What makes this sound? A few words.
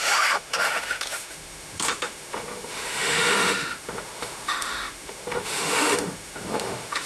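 paper cutter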